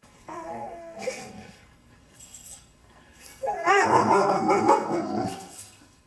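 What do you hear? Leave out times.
A dog barking and whining.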